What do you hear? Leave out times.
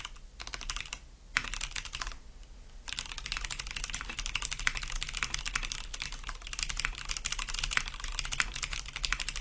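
Continuous typing on a gasket-mounted NESON Design 700E custom mechanical keyboard with an aluminium plate, lubed Cherry Nixie linear switches and PBT keycaps: a dense stream of key clacks. The typing stops briefly a few times.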